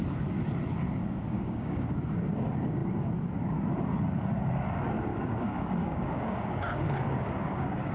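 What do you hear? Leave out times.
Twin jet engines of an F/A-18 Hornet just after lift-off.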